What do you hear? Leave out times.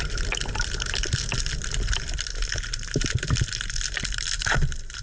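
Underwater sound picked up through a diving camera: steady rushing and gurgling water noise with scattered sharp clicks and knocks.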